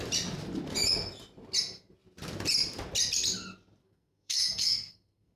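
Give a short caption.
Lovebirds chirping and screeching in short, shrill bursts.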